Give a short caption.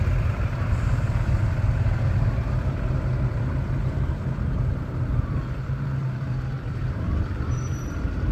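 Engine of a 2001 GMC Sierra 2500HD pickup running steadily as the truck is driven slowly around a dirt lot.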